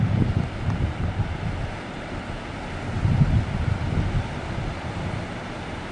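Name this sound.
wind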